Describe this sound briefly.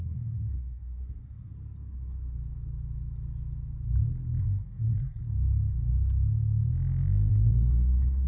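Honda Civic Si's 2.4-litre four-cylinder engine through a 3-inch aftermarket exhaust and catless downpipe, heard from inside the cabin while driving in town. The engine note drops off.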